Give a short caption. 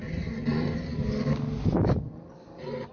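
Toyota 2JZ straight-six engine of a drag-racing Datsun running as the car pulls away down the strip, after hesitating on the launch.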